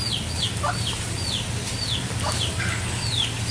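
Chick peeping: short, high, falling notes repeated about three times a second, with an occasional lower cluck, over a steady low hum.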